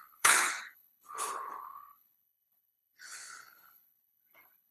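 A man taking deep breaths in and out, about four long airy breaths with gaps between them; the loudest comes about half a second in. These are slow recovery breaths taken after hard exercise.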